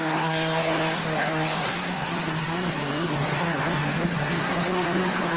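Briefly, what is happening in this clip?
Engines of a pack of mini pickup trucks racing around an oval track: a loud, continuous engine drone whose pitch rises and falls as the trucks lap past.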